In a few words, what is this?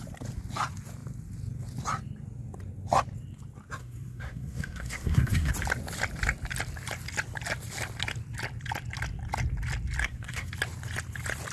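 dog drinking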